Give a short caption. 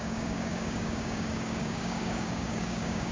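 Steady wind rushing over an outdoor microphone, with a low, even hum beneath it.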